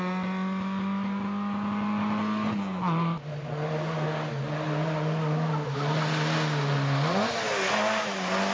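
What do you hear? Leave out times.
Small four-cylinder historic rally cars, Autobianchi A112s, driven hard through hairpin bends.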